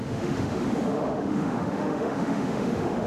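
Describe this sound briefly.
Steady, distant roar of the Red Arrows' BAE Hawk jets, mixed with wind buffeting the microphone.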